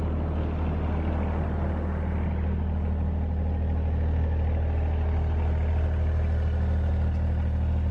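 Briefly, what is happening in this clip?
JCB LT9 lighting tower's generator engine running steadily with a deep hum.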